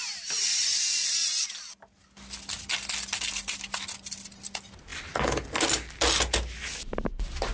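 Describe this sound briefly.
Steel saw blades clattering and clinking as they are handled on a workbench.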